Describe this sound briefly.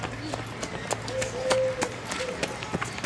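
Footsteps of runners on wet paving, many quick light strikes as a stream of joggers passes.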